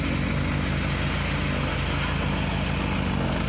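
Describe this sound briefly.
Neva MB-2 walk-behind tractor with a snowblower attachment running steadily while it throws snow; its single-cylinder petrol engine drones under load.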